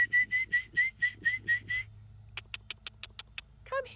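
A person calling a horse with mouth noises: about ten quick squeaky whistle-like chirps at one steady pitch over two seconds, then a run of about nine sharp tongue clicks.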